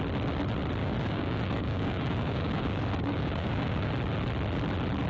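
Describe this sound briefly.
Offshore racing powerboat running at speed, heard from on board: a loud, steady engine drone with rushing wind and water noise.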